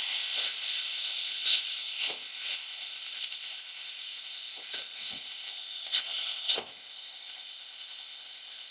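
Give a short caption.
Chicken and potato pieces sizzling in a hot saucepan as they sauté.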